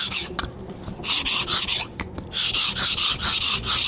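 Steel kitchen knife blade sharpened on a wet whetstone: quick back-and-forth scraping strokes, about five a second, in three runs broken by short pauses.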